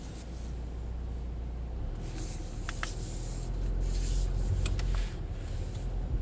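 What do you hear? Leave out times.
Steady low hum inside a car's cabin.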